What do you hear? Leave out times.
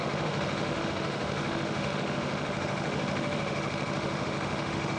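Small tractor's engine running at a steady speed as the tractor drives along, holding a constant pitch throughout.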